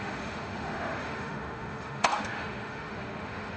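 A nail gun fires once, a single sharp shot about one and a half seconds in, driving a nail into a wooden barge rafter over steady outdoor background noise.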